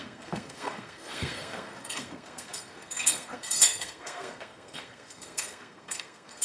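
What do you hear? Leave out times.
Metal clinking and rattling from the buckles of moving straps as they are handled, with scattered knocks.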